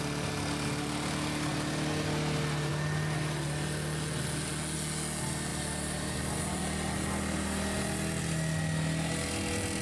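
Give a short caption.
Honda HRG465 walk-behind lawn mower's single-cylinder four-stroke engine running steadily under load as the mower cuts through tall, dry grass, its pitch wavering slightly as the grass loads the blade.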